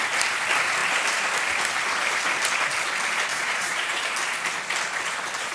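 Audience applauding, a steady patter of many hands clapping that thins and fades out near the end.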